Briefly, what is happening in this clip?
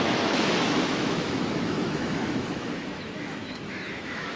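Sea waves breaking on a beach.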